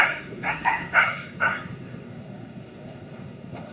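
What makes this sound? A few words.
dog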